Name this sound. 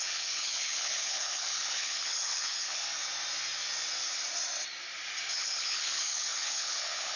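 saw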